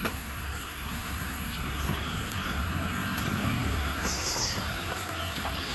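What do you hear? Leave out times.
Ghee heating in a small tempering pan on a gas burner.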